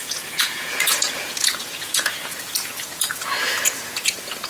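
A person chewing a jelly bean: faint, scattered wet mouth clicks and smacks.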